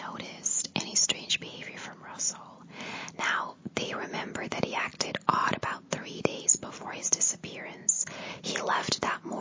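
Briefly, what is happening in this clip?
A woman whispering close to the microphone, talking almost continuously with a couple of short pauses.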